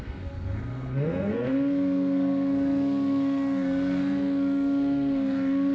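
Snowmobile engine under throttle. It wavers at low revs, climbs steeply to high revs about a second in, holds there steadily, and begins to drop off at the end.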